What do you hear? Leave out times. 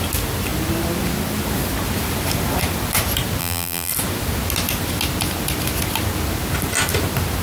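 Plastic Lego bricks being pressed onto a small model and handled: about a dozen sharp, scattered clicks over near silence.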